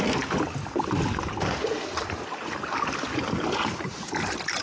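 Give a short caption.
A loaded kayak being paddled off on the sea: water sloshing with irregular paddle splashes and taps.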